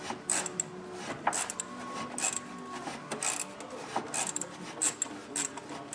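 Socket ratchet clicking in short, uneven strokes as a thermostat housing bolt is run down snug.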